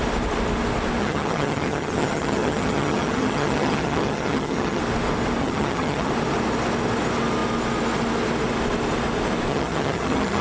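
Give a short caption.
Digger derrick truck's diesel engine running steadily to drive the hydraulics while the boom is raised, with a steady hum.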